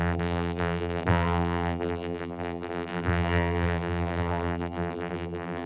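Basketball gym during a game: a ball bouncing on the court a few times, over indistinct background voices.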